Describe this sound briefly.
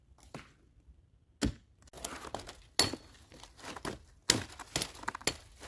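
Dead pine branches and twigs snapping and crackling as they are broken up for firewood: an irregular string of sharp cracks and crunches with short pauses between them.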